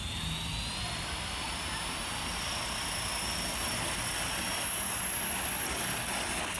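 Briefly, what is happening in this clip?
Small electric radio-controlled helicopter (Robbe Blue Arrow XL, a Walkera Lama 400D twin) running with its rotor spinning: a steady whoosh with a high electric-motor whine that slowly builds and rises in pitch.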